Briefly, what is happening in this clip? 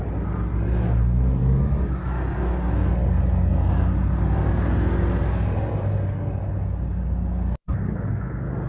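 Motorcycle engine running steadily at road speed, with wind and road noise, heard from the rider's seat.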